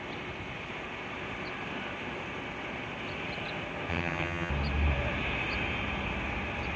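Jet engines of a taxiing Southwest Boeing 737 airliner make a steady broad rush. A low rumble swells briefly about four and a half seconds in.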